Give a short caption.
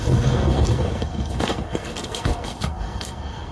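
Low rumbling handling noise from a handheld phone being moved about, with a few sharp clicks and knocks.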